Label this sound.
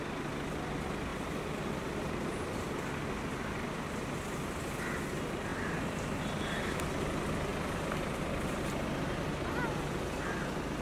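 traffic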